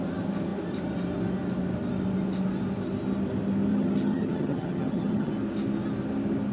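Car engine and road noise heard from inside a moving car: a steady low drone over a constant rush.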